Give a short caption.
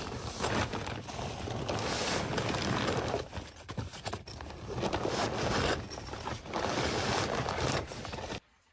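Rustling and crinkling of tent fabric and its storage bags being handled close to the microphone, with several louder swishes.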